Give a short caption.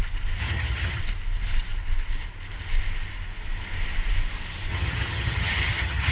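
Wind buffeting a helmet camera's microphone on a downhill mountain bike speeding down a dirt trail, a steady low rumble, with the hiss of tyres rolling over dirt.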